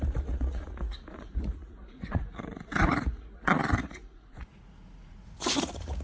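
Pomeranian dog sneezing over and over in sharp, forceful bursts, its 'turbo sneeze': a rapid run of sneezes at the start, then single sneezes about two and a half, three and a half and five and a half seconds in.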